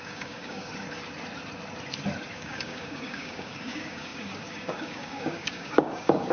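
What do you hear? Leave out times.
Ramen-shop kitchen sounds: running water and a steady wash of noise, with dishes and utensils clinking and clattering now and then.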